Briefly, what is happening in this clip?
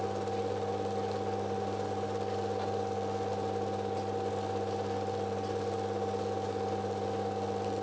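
Steady mechanical hum and whir of a film projector running.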